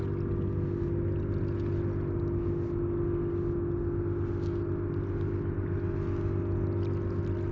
kill van kull staten island
dredging boats, planes, waves, distant birds